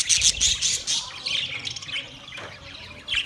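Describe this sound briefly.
Budgerigars chattering.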